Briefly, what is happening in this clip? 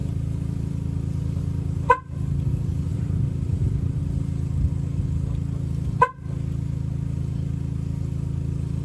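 2008 GMC Sierra's horn sounding without a break, held down.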